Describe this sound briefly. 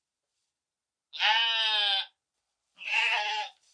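Sheep bleating.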